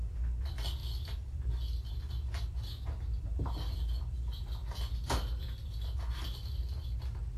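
Irregular scratchy rustling and light clicks of handling and rubbing right at the camera's microphone, over a steady low hum.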